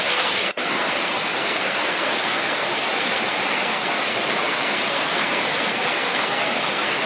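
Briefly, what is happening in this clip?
Steady, even background hiss.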